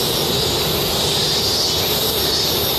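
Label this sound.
insects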